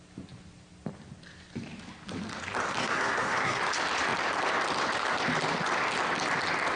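Audience applauding, swelling in about two seconds in and dying away near the end; a few scattered knocks before it starts.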